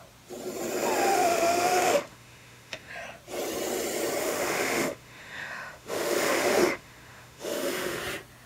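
A person blowing hard through pursed lips onto wet acrylic pour paint to push it across the canvas. There are five blows with pauses for breath: the first two last about a second and a half, the next two are shorter, and the last is a brief puff. A faint whistle sounds in the first blow.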